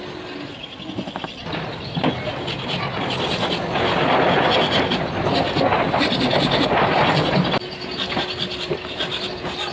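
Hand file rasping along the edge of a steel sickle blade cut from a motorcycle brake disc, in repeated strokes that are loudest in the middle and fade in the last couple of seconds. A single sharp knock comes a little before the filing starts.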